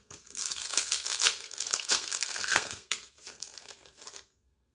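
Wrapper of a 2022 Topps Pro Debut baseball card pack crinkling and tearing as it is pulled open, loudest in the first three seconds, with a few smaller crackles before it stops about four and a half seconds in.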